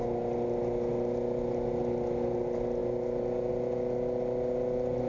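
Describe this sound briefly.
Vauxhall Firenza race car's engine running hard at high revs, heard from inside the cockpit.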